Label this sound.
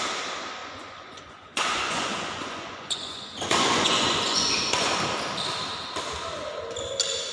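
badminton racket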